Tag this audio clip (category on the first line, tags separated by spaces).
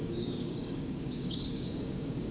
Soundscapes > Nature
artistic-intervention Dendrophone nature soundscape